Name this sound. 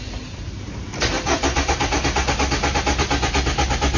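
car engine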